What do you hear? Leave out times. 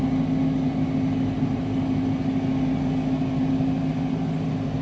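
JCB backhoe loader's diesel engine working as the machine pushes soil with its front bucket.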